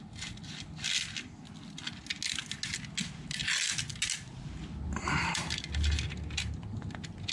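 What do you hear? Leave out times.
Chainsaw chain being worked by hand around its guide bar: metal links clicking and rattling against the steel bar in short, irregular spells.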